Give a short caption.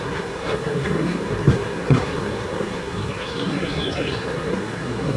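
Honeybees from an opened nuc buzzing in a steady hum around the open hive.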